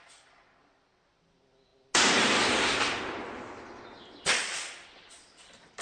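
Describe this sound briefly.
Gunshots.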